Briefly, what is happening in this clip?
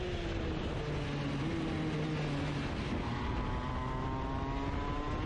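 Shifter kart engine running hard on track.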